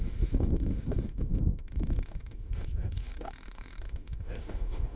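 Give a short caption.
Fishing reel being cranked with mechanical ticking as a hooked muskie is reeled in, over heavy wind rumble on the microphone.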